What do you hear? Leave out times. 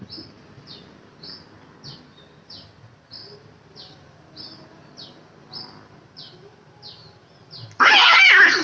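Two tomcats caterwauling in a territorial standoff.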